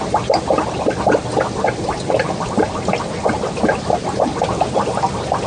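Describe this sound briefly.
Aquarium water bubbling and trickling steadily, a dense run of small irregular bubbling pops.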